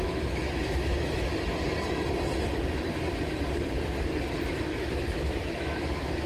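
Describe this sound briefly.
Freight train of empty tank cars rolling past, its steel wheels running steadily over the rails.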